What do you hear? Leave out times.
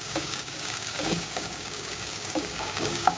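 Sliced onions sizzling in hot oil in a nonstick wok, with a steady frying hiss. A spatula stirs them now and then, scraping and knocking against the pan.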